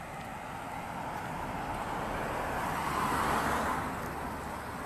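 A motor vehicle passing on the road, its noise building to loudest about three and a half seconds in and then fading, over steady traffic noise.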